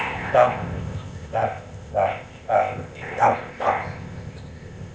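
A dog barking, a string of about seven short barks over the first four seconds.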